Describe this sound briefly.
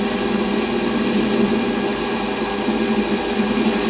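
Small metalworking lathe running and taking a turning cut on an eccentric workpiece set off-centre in the chuck: a steady motor hum with a grinding cutting noise.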